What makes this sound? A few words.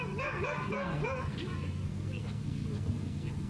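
dog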